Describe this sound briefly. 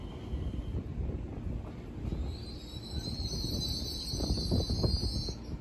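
TRA EMU3000 electric multiple unit pulling out of the station, rumbling on the rails.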